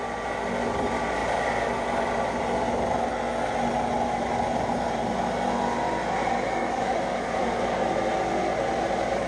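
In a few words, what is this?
car engine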